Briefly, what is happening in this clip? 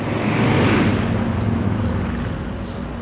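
Red-and-cream diesel railcar passing close.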